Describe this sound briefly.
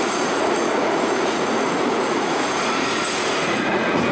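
Budd-built R32 subway train pulling into an underground station: a steady loud rumble of steel wheels on rails.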